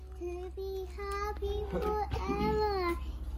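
A child singing softly in a high voice, holding long notes at much the same pitch in short phrases, with a few bending notes about halfway through.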